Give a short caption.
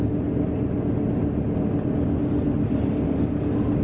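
Steady drone of an expressway bus heard from inside the cabin at cruising speed.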